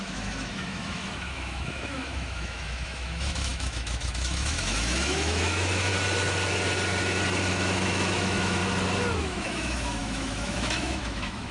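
Forklift engine idling, then revving up about four seconds in and holding higher with a steady whine for some four seconds as the hydraulics raise the paper roll clamp, before dropping back to idle.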